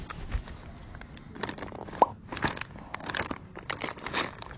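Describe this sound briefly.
Clear plastic zip bags of small parts crinkling and rustling in the hands, in a run of short rustles.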